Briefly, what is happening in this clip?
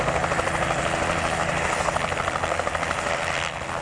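A formation of light helicopters, a Bell 505 and Robinson R22 and R44s, flying low together.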